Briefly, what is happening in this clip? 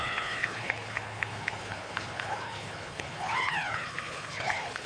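A child's high-pitched drawn-out squeals.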